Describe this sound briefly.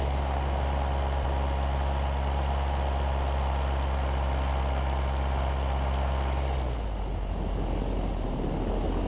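Airflow rushing over an action camera's microphone in paraglider flight.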